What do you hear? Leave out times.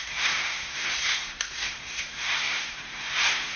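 A hand tool working a hard stone or concrete surface.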